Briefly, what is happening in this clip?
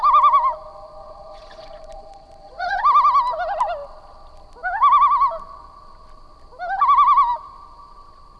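Common loon calling.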